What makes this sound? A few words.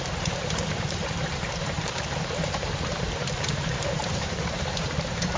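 fire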